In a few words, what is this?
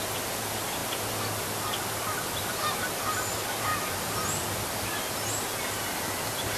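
wind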